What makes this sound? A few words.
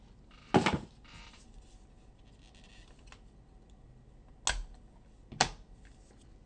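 plastic wrapper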